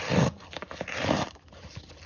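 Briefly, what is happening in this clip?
Plastic packing tape being peeled off a cardboard box in three long, noisy rips, after a few small taps and rustles.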